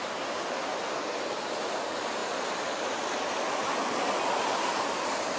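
Steady rushing noise of car tyres on a wet road mixed with the splashing of a street fountain, growing a little louder in the second half.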